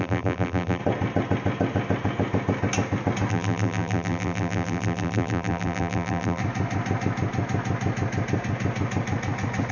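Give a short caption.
Royal Enfield Bullet's single-cylinder engine idling with a steady, even beat.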